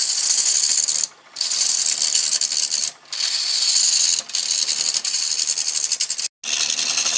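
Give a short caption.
Woodturning gouge cutting into a large spinning wooden blank on a lathe: a steady high hiss of shavings being torn off.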